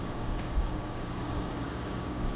Manitou Ave, Manitou Springs, CO, USA - Restaurant Kitchen Atmosphere
kitchen shuffling, doors opening and closing. Faint sounds of people talking in Spanish. Appliance hums throughout recording. Talking gets louder, a woman chuckles. Middle of the day, so not too busy. More talking and cooking, pans clanking. Car pulls up behind the restaurant.